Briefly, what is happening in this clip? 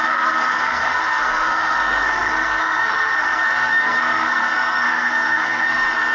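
Gauge 1 (1:32) Fine Models SBB BDe 4/4 model electric railcar hauling coaches, its motor and gears whining steadily as the wheels roll along the track.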